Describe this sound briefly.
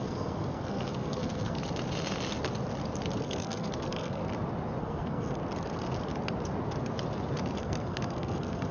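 Street ambience: a steady background hiss with many scattered light clicks and rattles.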